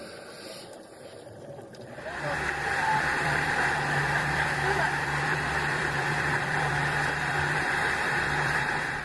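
Muffled underwater sound at first. Then, from about two and a half seconds in, a boat's engine running with a steady hum and rushing water and wind noise, which cuts off suddenly at the end.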